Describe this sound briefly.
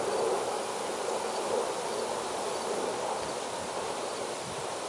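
Steady distant drone of a combine harvester running as it harvests corn across the field.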